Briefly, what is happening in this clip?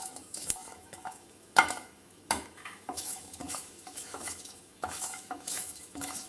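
Garlic cloves being stirred with a wooden spatula in a dry, unoiled pan while they roast.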